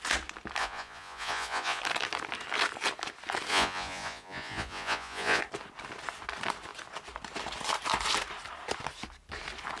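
Padded paper mailing envelope being torn open and handled: irregular crinkling, rustling and tearing of stiff paper.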